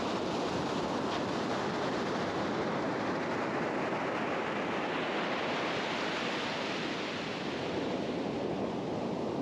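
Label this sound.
ocean waves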